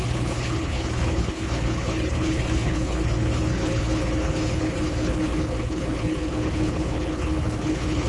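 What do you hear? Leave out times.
Boat engine running steadily under way, its pitch drifting slowly lower.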